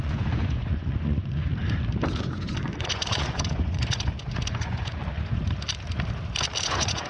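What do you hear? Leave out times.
Wind buffeting the microphone of a camera on a moving bicycle, a steady low rumble, while the bike rolls over a rough gravel dirt road.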